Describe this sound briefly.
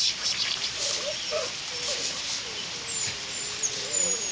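Short scratchy swishes of a bristle brush dragged over grass.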